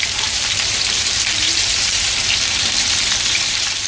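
Chicken wings deep-frying in hot oil in a cast iron skillet: a steady crackling sizzle of the oil bubbling around the breaded pieces.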